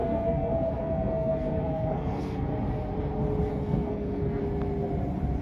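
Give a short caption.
Onboard an SMRT C151A (Kawasaki–Sifang) metro train running on elevated track: steady rumble of wheels on rail.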